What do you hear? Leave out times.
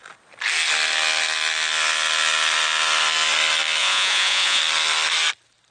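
Makita XRH01 18V cordless SDS-Plus rotohammer in hammer-only mode, chipping into old concrete with a steady buzzing hammer action.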